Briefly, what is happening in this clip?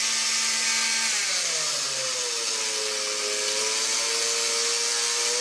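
Oster Core blender with glass jar blending tomato pieces and water.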